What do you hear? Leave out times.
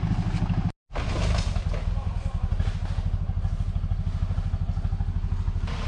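Off-road 4x4 engines working through mud.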